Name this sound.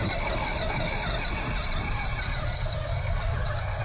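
RC car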